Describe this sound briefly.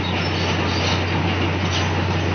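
Komatsu D31PX crawler bulldozer's diesel engine running steadily under work, with scattered clanks and clicks from the steel tracks and pushed rock.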